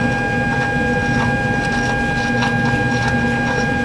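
A few faint, scattered clicks of a wrench working a high-pressure fuel injector line fitting on a Cummins ISB diesel, done while capping off the fuel rail to check each injector for a fuel pressure leak-down. Under the clicks runs a steady high-pitched hum.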